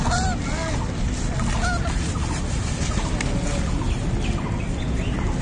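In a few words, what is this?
monkey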